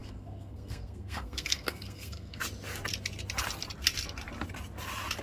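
Snap-off utility knife slicing through a 6 mm EVA foam sheet laid on cardboard, then the cut sheet being lifted and handled: an irregular run of scratchy crackles and ticks, with one sharp click about three and a half seconds in, over a steady low hum.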